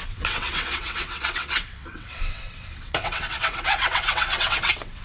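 Hand file rasping in quick back-and-forth strokes across the cut end of an orange PVC underground drain pipe, smoothing and chamfering it so it slides into a push-fit socket. The strokes stop about two seconds in and resume a second later.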